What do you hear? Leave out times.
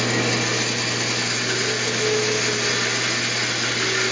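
Bandsaw running and cutting a small wooden handle blank, sawing away the rough waste. A steady motor hum and blade whir, with a higher tone that comes and goes several times as the work is fed through.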